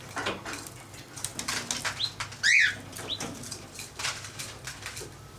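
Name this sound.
parrot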